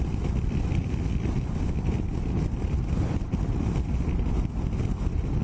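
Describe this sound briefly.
BMW F800GS parallel-twin motorcycle cruising at a steady road speed: a steady mix of engine and wind noise on the microphone.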